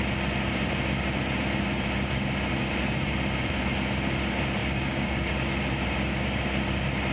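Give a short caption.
Cabin drone of a Piper PA-28 Archer in flight: its four-cylinder Lycoming engine and propeller running steadily under wind noise.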